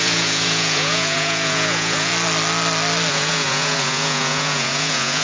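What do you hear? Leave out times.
Mini modified pulling tractor's engine running flat out as it drags a weight-transfer sled, the pitch wavering slightly as the load changes.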